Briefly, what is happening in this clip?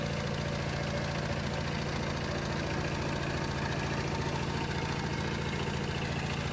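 Power tiller's single-cylinder diesel engine running steadily as the tiller drives along, its pitch and level holding constant.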